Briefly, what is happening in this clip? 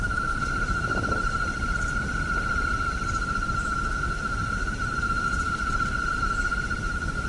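A steady outdoor chorus of small calling animals: one continuous high trill throughout.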